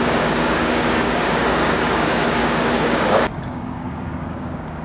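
Steady rushing noise with a faint low hum, cutting off abruptly about three and a half seconds in; after that comes a quieter outdoor background.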